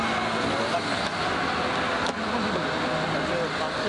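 Steady road traffic and car engine noise, with men talking over it.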